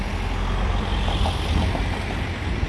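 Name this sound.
tram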